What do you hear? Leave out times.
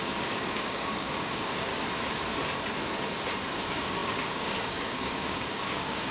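Steel-bar straightening and peeling line running: a steady, loud machine noise with a hiss and a faint steady hum.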